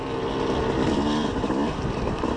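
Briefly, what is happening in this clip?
Dirt bike engines running and revving, the pitch rising and falling with the throttle. The bike carrying the camera is heard close up.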